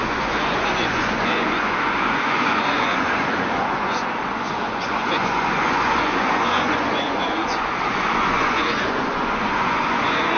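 Road traffic: cars driving past one after another, a steady rush of tyre and engine noise.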